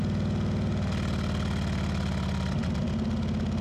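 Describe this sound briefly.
Harley-Davidson Heritage Classic's Milwaukee-Eight 114 V-twin running through a Rinehart exhaust while the bike is ridden at a steady pace.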